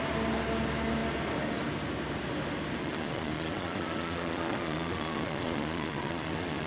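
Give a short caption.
Heavy machinery running steadily.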